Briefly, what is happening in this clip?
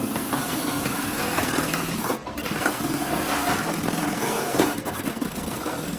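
Handheld rotary buffer with a round abrasive disc grinding the rubber inner liner of a car tyre, running steadily with a continuous whirr. This is the roughening of the inside of the tyre around a sidewall cut before it is patched.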